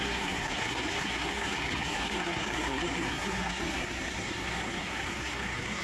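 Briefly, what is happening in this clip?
Soviet T-40AM tractor's air-cooled four-cylinder diesel running steadily as the tractor drives along a rutted off-road track, its engine note holding nearly constant.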